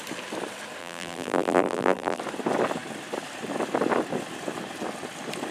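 Twin Evinrude E-TEC two-stroke outboard motors idling through warm-up, an uneven sound that swells and falls every second or so, with wind gusting on the microphone.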